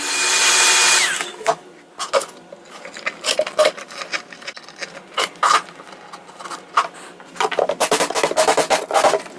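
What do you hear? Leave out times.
Hands working a white plastic bucket and its fittings: a run of clicks and knocks.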